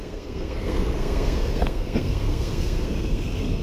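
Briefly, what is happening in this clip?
Wind buffeting the microphone over the steady rush of sea surf.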